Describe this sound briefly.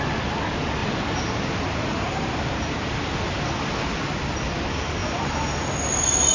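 A passenger train rumbling along the rails.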